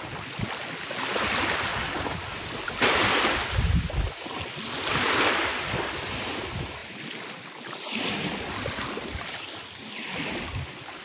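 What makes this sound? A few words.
sea waves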